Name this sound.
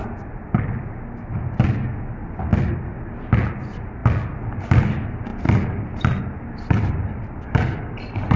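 basketball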